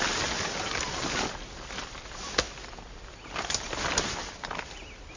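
Dome tent being pitched: tent fabric rustling and handling noises, with a sharp click about two and a half seconds in.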